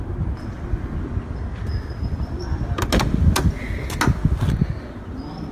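A 1972 Porsche 911 coupe's door being opened: a few sharp metallic clicks from the handle and latch, about two and a half to four and a half seconds in, over a low rumble of handling noise.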